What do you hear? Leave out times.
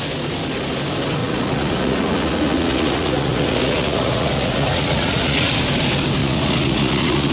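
Union Pacific diesel-electric freight locomotive running under power, a steady low engine drone that stays loud throughout.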